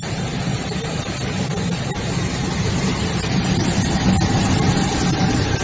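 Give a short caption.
A 37 kW PVC pulverizer line running, grinding PVC to powder: loud, steady machine noise with a low hum and a faint higher whine that stay even throughout.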